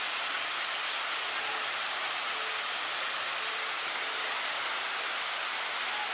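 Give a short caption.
Steady rush of flowing water from a garden waterfall and stream.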